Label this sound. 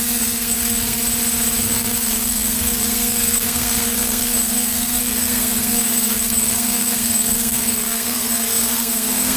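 drone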